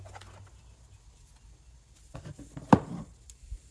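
The plastic engine cover of a Ryobi two-stroke string trimmer is worked loose and lifted off its engine, making faint scattered clicks and knocks of plastic. The sharpest click comes about three seconds in.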